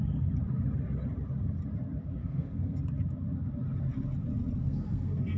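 Steady low rumble of a car's engine and tyres heard from inside the cabin while driving in town traffic.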